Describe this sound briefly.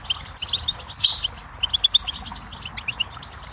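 European goldfinch singing: quick runs of high twittering and trilled notes, broken by short pauses, over a steady rush of flowing water.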